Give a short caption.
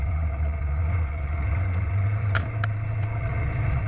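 1987 Suzuki Quadrunner LT300E ATV's single-cylinder four-stroke engine running under way on a dirt trail, its note shifting up and down a few times.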